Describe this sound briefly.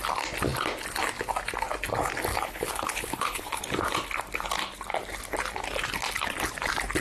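A dog chewing raw meat fed by hand, with quick wet smacks of its lips and jaws over and over.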